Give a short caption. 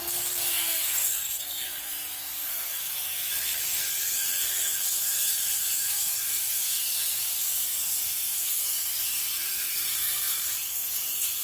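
Electric angle grinder with a thin metal-cutting disc cutting through the steel leg of an antenna tower at ground level, a loud steady grinding hiss.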